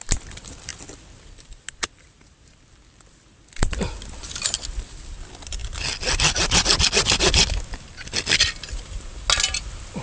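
Spade blade digging into soil and tree roots under a root ball: two sharp strikes, about half a second and four seconds in, then a run of rapid scraping, rasping strokes as the blade cuts and levers through the roots.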